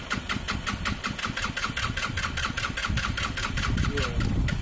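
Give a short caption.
Scooter engine on electric start running on homemade petrol distilled from waste plastic bottles. A brief turn of the starter, a pause.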